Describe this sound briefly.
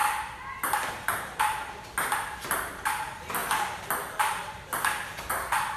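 Table tennis rally.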